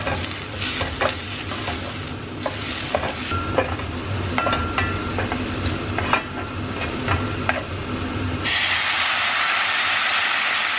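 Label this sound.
frying pan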